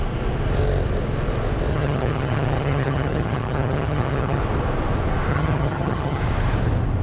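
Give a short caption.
Motorcycle engine running at a steady cruise, with road noise and the surrounding street traffic.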